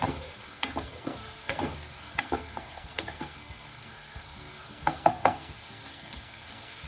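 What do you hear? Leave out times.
A plastic spatula scraping and knocking against a non-stick kadai while stirring tomato paste into masala frying in mustard oil, over a steady sizzle. The strokes come irregularly.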